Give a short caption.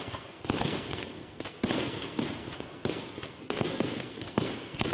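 Fireworks display: aerial shells launching and bursting overhead in a rapid, continuous series of bangs.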